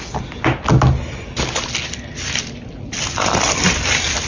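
Packaging and small items handled during an unboxing: two sharp clicks about a second in, then soft crinkling and rustling.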